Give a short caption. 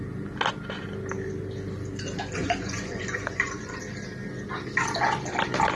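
Vinegar being poured from a plastic jug into a plastic measuring cup, the liquid dribbling and splashing in small bursts.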